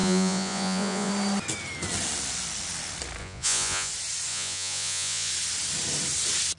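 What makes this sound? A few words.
orbital sander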